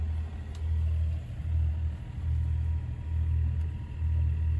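Wind buffeting a microphone aboard a sailing yacht under way: a low rumble that swells and fades about once a second.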